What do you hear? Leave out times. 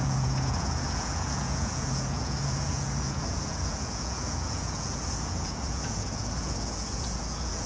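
Steady high-pitched insect chorus.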